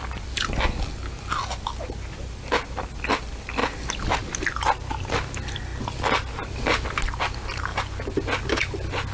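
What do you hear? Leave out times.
Crunching and chewing of raw yellow bell pepper strips, with many short, sharp crunches at an uneven pace.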